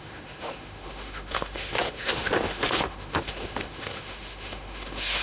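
Sheet of paper being handled and turned over, with a run of short crisp crackles and taps around the middle and a soft rustle near the end.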